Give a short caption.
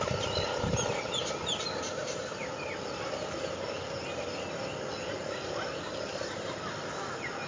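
Small birds chirping, with many short scattered calls, over a steady high-pitched tone.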